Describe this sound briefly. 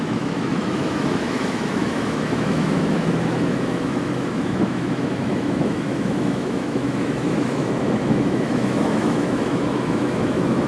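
Car driving at a steady speed, heard from inside: a continuous low engine hum under steady road and tyre noise.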